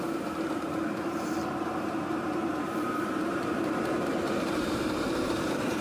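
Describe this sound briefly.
WIPPRO 8 kW all-in-one diesel air heater running on its highest setting, its blower and combustion fans making a steady hum with a higher tone over a whoosh of air, just after being turned up to full.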